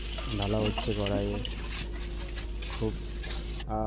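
Onions and spices frying in a metal karai with a steady sizzle, while a metal spatula scrapes and clicks against the pan as spice paste is scraped in and stirred. The sizzle stops abruptly just before the end.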